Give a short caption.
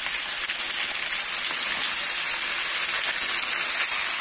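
Flour-dredged roach sizzling in hot oil in a frying pan: a steady hiss with faint pops, growing slightly louder.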